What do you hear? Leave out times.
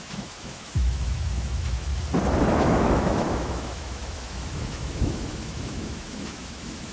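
Steady rain with rolling thunder.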